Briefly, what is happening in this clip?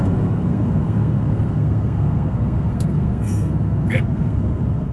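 BMW F80 M3's twin-turbo S55 inline-six, fitted with Pure Turbos upgrade turbochargers and methanol injection, accelerating hard in third gear, heard from inside the cabin.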